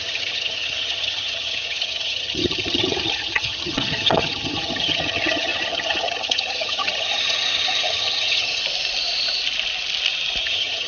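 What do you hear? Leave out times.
Underwater bubbling and trickling of scuba divers' exhaled air, swelling and easing.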